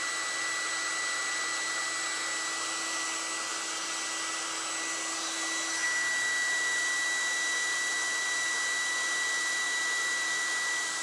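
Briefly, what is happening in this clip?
Handheld hair dryer running steadily, a rush of air with a high whine, blowing on fresh paint to dry it.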